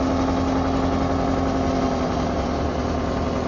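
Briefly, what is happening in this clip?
Engine-driven wheat thresher running steadily, a continuous droning hum with a rattly mechanical texture.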